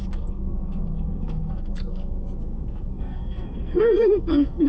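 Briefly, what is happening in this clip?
A person chewing and crunching mouthfuls of fast food, with short crisp crunches at irregular intervals over a steady low hum.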